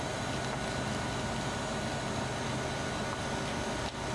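Frozen-drink (slushie) dispensing machines running: a steady mechanical hum with a constant tone, with a faint click about four seconds in.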